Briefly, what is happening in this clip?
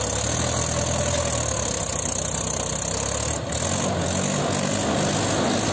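Mahindra 585 DI tractor's four-cylinder diesel engine running steadily as it tows a trailer loaded with soil.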